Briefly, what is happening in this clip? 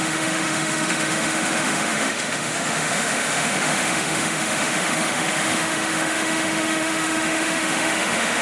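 New Holland TF46 combine harvester running while cutting barley: a steady engine and machinery drone with a constant whine, growing a little louder as the machine comes close.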